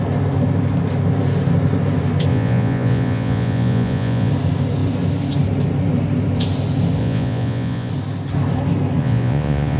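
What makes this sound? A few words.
spray can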